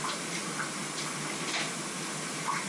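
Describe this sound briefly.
Dishes and utensils knocking and clinking in a kitchen sink as they are washed by hand, in irregular clatters.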